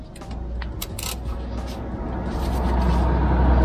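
Hand tools on a rear shock absorber's lower mounting bolt. There are a few sharp metallic clinks as a socket and ratchet are fitted, then a continuous ratcheting noise that grows louder over the last two seconds as the ratchet is worked to loosen the bolt.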